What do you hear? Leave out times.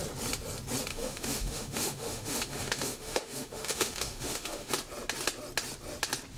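Handsaw cutting through a walnut branch.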